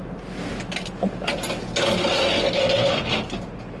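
A bank drive-thru's motorized transaction drawer runs: a few clicks and rattles, then about two seconds in a louder mechanical whir with a steady hum that lasts about a second and a half.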